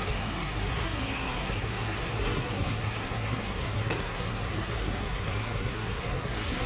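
Steady low hum inside a Kawasaki–CRRC Sifang C151B MRT car standing at a station with its doors open, with a single sharp click about three and a half seconds in.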